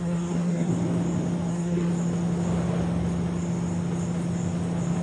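A cricket chirping steadily in the background, with high chirps about twice a second, over a steady low hum.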